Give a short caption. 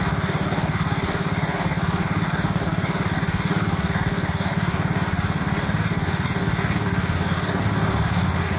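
A small engine running steadily.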